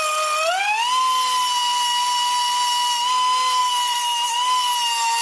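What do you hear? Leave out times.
Handheld electric tool spinning a small cutoff disc through steel angle.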